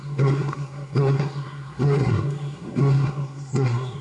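Male lion roaring: the end of a roaring bout, a series of about six short, deep grunting roars, each one starting abruptly and fading, a little under a second apart.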